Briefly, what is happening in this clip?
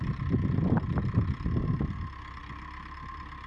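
LKT-81 forestry tractor's diesel engine running while its hydraulic crane loads brush, the engine note swelling and easing as the crane works, with a steady high whine.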